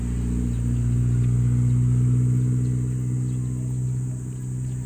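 Motor vehicle engine running close by: a steady low drone that swells about two seconds in and then eases off.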